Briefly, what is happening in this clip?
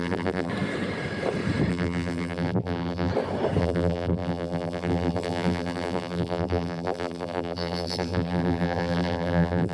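Wind buffeting the microphone and road noise from riding on a scooter through traffic, a steady rumble throughout.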